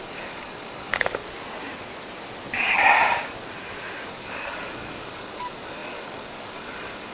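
Handling noise over a steady hiss: a few quick clicks about a second in, then a short, louder rustle about two and a half seconds in.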